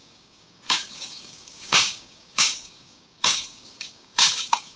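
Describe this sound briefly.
Dry leaf litter and brush crackling and rustling as undergrowth is handled.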